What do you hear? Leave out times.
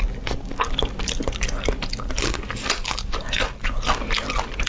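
Close-miked cracking and peeling of cooked crustacean shells by hand, mixed with biting and chewing of the meat: a dense run of sharp crackles and crunches.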